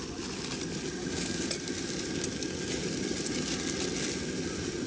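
Gas stove burner roaring steadily under a steel cooking bowl, with a few light clicks of a spoon against the bowl.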